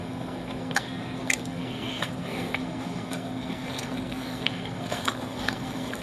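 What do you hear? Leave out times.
Close-miked chewing of buttered crab or lobster meat with the mouth closed: scattered soft, wet mouth clicks and smacks. A faint steady low hum runs underneath.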